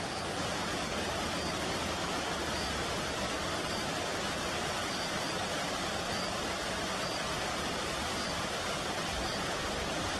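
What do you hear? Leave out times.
Steady rush of a swollen, muddy river.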